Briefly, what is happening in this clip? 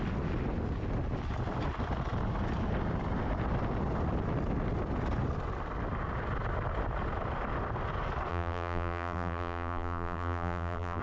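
Wind rushing over the microphone with the rumble of an electric scooter moving along a path.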